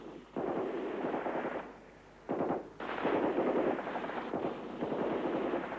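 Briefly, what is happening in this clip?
Automatic gunfire in rapid bursts.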